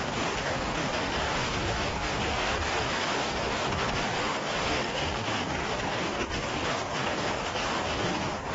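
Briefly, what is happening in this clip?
Heavy, steady wind roar on a microphone held out of the window of a High Speed Train (InterCity 125) running at speed, mixed with the train's rushing running noise.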